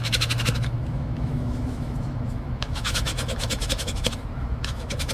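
A poker chip's edge scraping the coating off a lottery scratch-off ticket in quick, rapid strokes. There are two spells of scratching with a pause of about two seconds between them.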